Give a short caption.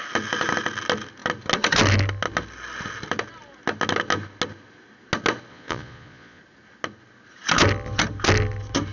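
Aerial fireworks bursting.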